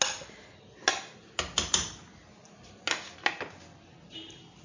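Metal spoon and perforated skimmer clinking and scraping against a plate and a cooking pot as shredded beef is tipped in and turned over. Sharp clinks come in short clusters: one near the start, a few around a second and two seconds in, and more around three seconds in.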